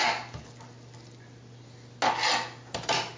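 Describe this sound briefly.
Large kitchen knife sawing through a raw pork loin and rasping against the cutting board.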